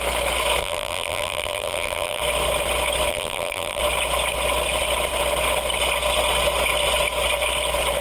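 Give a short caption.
Mini bike's small engine running steadily under way.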